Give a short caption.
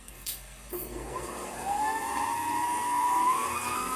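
Two sharp clicks as the electric stand mixer's tilt head is lowered.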